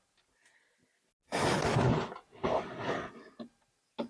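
Cardboard box and packaging being handled: two brief scraping rustles, the first with a sharp click in it, then a couple of dull thumps near the end.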